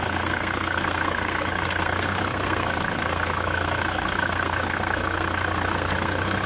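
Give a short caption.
Volvo D5 five-cylinder turbodiesel idling steadily, heard from beneath the car beside the transmission torque rod.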